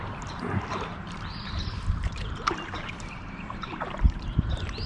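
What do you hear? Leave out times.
Kayak drifting and paddling on the river current.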